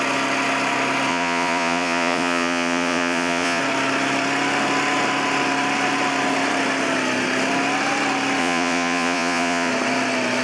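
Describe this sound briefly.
2004 Polaris 600 twin ATV's twin-cylinder engine running steadily while the quad pushes a snow plow.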